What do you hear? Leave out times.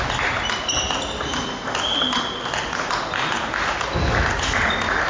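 Table tennis ball clicking off bats and table during play in a large hall, with short high pings at irregular intervals. Indistinct voices run through it.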